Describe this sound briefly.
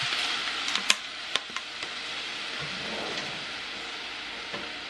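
Water poured onto rice in a hot pot, sizzling and hissing and slowly dying down.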